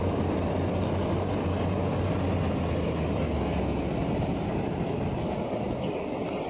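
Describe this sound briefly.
A combine harvester and a Massey Ferguson 245 DI tractor running close by, a loud steady mechanical din with a low engine hum.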